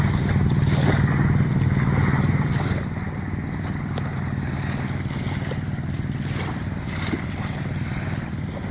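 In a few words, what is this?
boat engine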